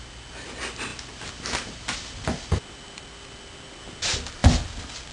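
A few scattered soft thumps and rustles, with a sharp thump about four and a half seconds in.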